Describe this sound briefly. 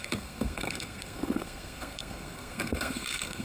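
A few faint scrapes and knocks against a quiet hiss.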